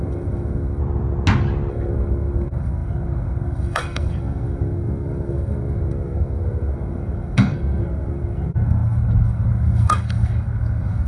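Softball bat hitting pitched softballs four times, about two and a half seconds apart, the second and fourth contacts loud and sharp with a short ring. A steady low hum runs underneath.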